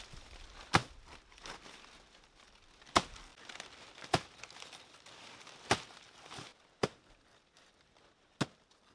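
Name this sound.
knife chopping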